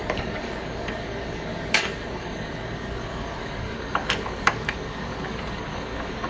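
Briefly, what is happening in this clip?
Scattered sharp clicks and knocks from parts of an HP Officejet 7612 printer's plastic casing and its screws being handled while it is taken apart, over a steady background hum.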